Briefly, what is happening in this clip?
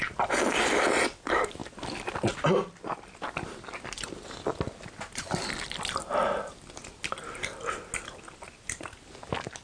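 Close-miked eating of carbonara Buldak spicy instant noodles.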